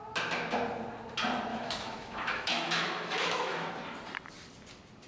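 Indistinct, low voices with no clear words, and one sharp click just after the start.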